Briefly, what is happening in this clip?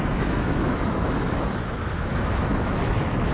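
Wind rushing over the microphone of a paraglider pilot's camera in flight.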